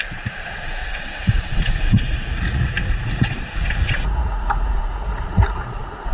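Underwater sound as heard by a submerged camera: a steady low rumble of water surge with scattered sharp clicks and knocks, three of them louder than the rest.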